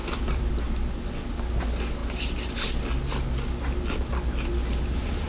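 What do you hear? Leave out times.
A person chewing a crunchy baked Mac n' Cheetos snack close to the microphone.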